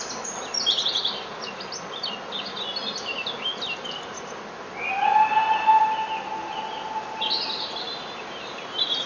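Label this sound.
steam train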